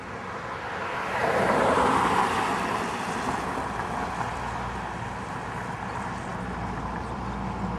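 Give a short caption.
A car driving past on the street.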